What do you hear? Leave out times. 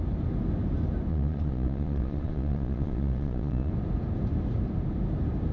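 Passenger plane's engines and airflow at a steady, loud roar during takeoff, with a few faint steady whining tones above it.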